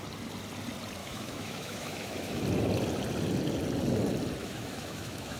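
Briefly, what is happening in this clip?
Water splashing and bubbling from a row of small fountain jets in a long stone trough.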